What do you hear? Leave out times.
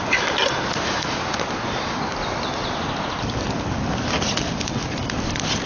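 Light clicks and knocks of a wooden serving tray, vegetables and a kitchen knife being handled.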